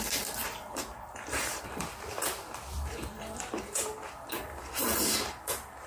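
Close-mouthed chewing of a leafy ssam wrap: faint, wet mouth clicks and smacks scattered through, with one louder noisy burst just after four and a half seconds in.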